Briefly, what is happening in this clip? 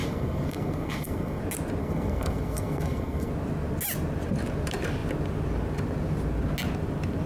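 Scattered light clicks and small handling noises as a plastic cable tie is fitted and drawn tight around the rubber boot of an electric skateboard's drive shaft.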